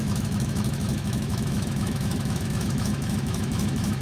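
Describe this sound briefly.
Tunnel-rammed 383 Mopar big-block V8 idling steadily and loudly.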